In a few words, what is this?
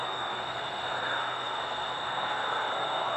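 insects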